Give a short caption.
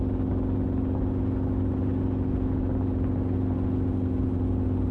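Enstrom helicopter in cruise flight, its engine and rotors making a steady drone of several constant hum tones that never change in pitch or level.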